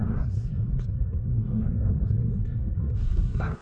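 Car engine and road noise heard from inside the cabin while driving: a steady low rumble that cuts off suddenly near the end.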